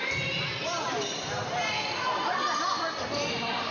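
Volleyball rally in a gymnasium: the ball struck sharply a few times, with many players' and spectators' voices calling and shouting over one another in the echoing hall.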